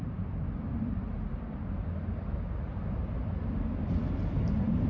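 Class 158 diesel multiple unit approaching the platform, a low rumble growing steadily louder.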